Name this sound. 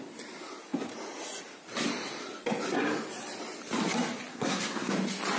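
footsteps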